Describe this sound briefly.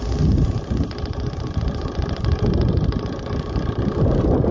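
The Cox Water Wizard tether boat's tiny two-stroke glow engine running at a distance with a steady high buzz as the boat circles on its tether.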